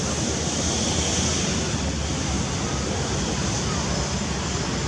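Steady outdoor background noise: an even hiss with a low rumble under it and no distinct events.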